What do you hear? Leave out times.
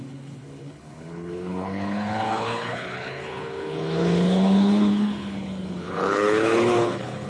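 A string of sports cars accelerating hard past one after another, each engine's pitch rising through a gear and dropping at the shift.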